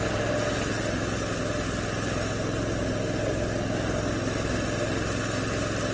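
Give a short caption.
Small gas engine on a homemade bandsaw mill running steadily, with the band blade turning, as the mill head travels along its track.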